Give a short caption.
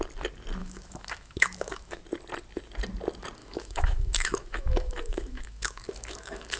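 Close-miked eating sounds of masala chicken and fried rice being bitten and chewed, with many small irregular mouth clicks throughout.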